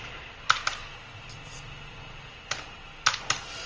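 Buttons of a Casio fx-570ES Plus scientific calculator being pressed one by one: a handful of faint, separate plastic key clicks as a sum is keyed in.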